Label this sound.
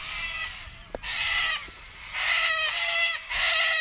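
cockatoo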